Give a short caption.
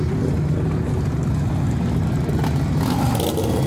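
A line of motorcycles riding slowly past one after another, their engines running in a steady low rumble.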